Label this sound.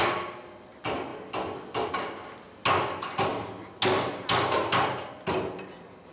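hammering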